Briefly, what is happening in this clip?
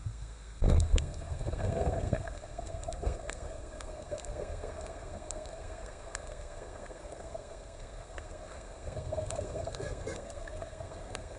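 Muffled underwater sound.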